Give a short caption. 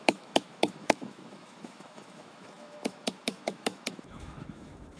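An axe chopping into the trunk of a thin standing dead tree.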